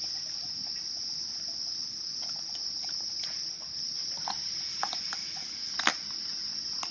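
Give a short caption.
Crickets trilling in a steady high-pitched chorus.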